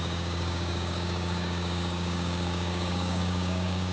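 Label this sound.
diesel engine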